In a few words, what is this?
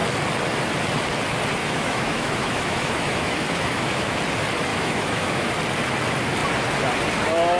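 rain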